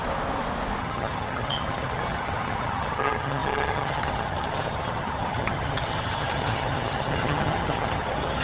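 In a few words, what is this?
traffic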